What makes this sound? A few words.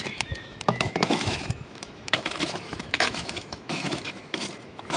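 charcoal raking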